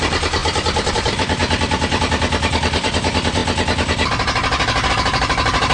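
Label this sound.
boat engine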